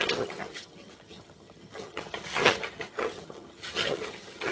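Paper rustling and flapping: a folded instruction booklet handled in a few short, irregular bursts, the loudest near the middle.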